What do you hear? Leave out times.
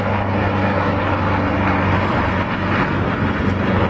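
Helicopter flying a display overhead: steady turbine and rotor noise with a low hum.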